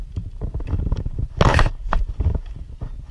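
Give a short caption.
Knocks, clunks and scrapes of gear handled on a plastic sit-on-top kayak as a landed largemouth bass is held on a lip gripper and a plastic measuring board is set out, over a steady low rumble.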